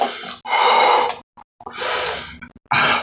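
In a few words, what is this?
breathing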